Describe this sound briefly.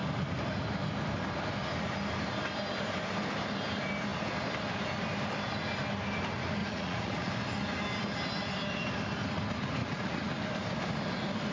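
Double-stack intermodal train's container well cars rolling past at close range: a steady, continuous rumble with the clatter of steel wheels over the rail joints.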